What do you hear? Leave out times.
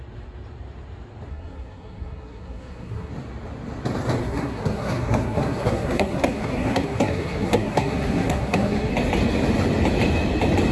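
Freight train of boxcars and flat wagons rolling past close by, the wheels clattering over the rail joints with a heavy rumble.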